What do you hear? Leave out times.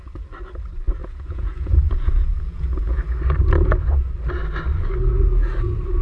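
Jet ski engine running as the craft moves off and picks up speed.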